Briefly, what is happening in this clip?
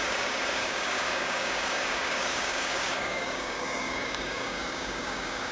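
Samger 1600 W hot-air plastic welding gun running, its fan blowing a steady rush of hot air while HDPE filler rod is welded into a seam.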